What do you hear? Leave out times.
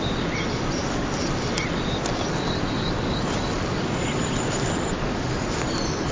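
Forest ambience: a steady hiss of background noise with small birds chirping and tweeting here and there.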